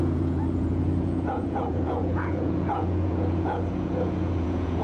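Pierce Velocity fire engine's diesel engine running at low speed as it pulls out, a steady low drone. Over it comes a string of short, irregular high yips.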